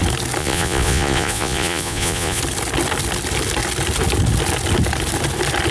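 Steady rumbling noise with constant crackling, the sound of wind and handling on a phone microphone.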